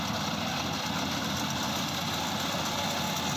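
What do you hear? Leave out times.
Tracked rice combine harvester running while harvesting: a steady engine and machinery drone that grows a little louder as the machine comes closer.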